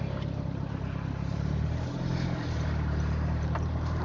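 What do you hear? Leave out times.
A car's engine running at low road speed, heard from inside the cabin.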